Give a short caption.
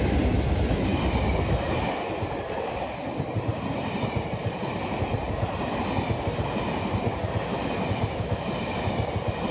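Diesel-hauled passenger train passing at speed: the locomotive's engine and wheels build to a peak as it goes by.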